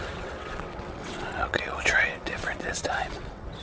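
A man's voice, hushed to a whisper, for about two seconds in the middle, with a few soft footsteps in dry grass and leaves.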